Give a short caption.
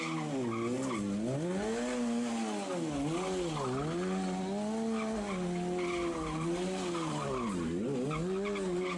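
Sport motorcycle engine held at high revs during a burnout, its pitch dipping sharply and climbing back again several times. The rear tyre spins and skids on the asphalt with a hissing squeal.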